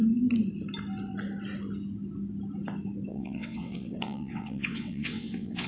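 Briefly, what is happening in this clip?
Close-up eating sounds of a person chewing and slurping saucy noodles, with short wet clicks and taps from the chopsticks and bowl, over a steady low hum.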